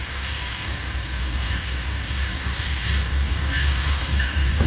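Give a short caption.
Amtrak Capitol Limited passenger train led by two GE Genesis diesel locomotives approaching and passing on a curve.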